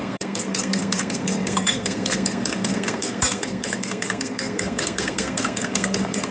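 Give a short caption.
Eggs being beaten in a shallow ceramic bowl.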